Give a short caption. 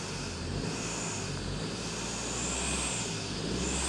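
Toyota Hilux 2.8-litre turbo-diesel engine running with a check-engine fault in reduced-power mode.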